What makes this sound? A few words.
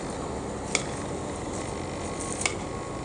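ambient noise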